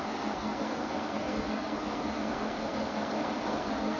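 Monarch 16CY engine lathe running under power, a steady hum with an even low drone from the geared headstock and spinning chuck, while the carriage feeds along the leadscrew.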